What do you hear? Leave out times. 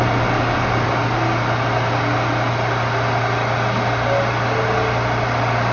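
New York City subway train running: a loud, steady rumble with a constant low hum underneath.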